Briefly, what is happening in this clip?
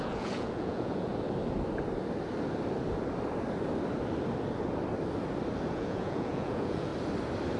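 Ocean surf and wind buffeting the microphone in a steady rush of noise.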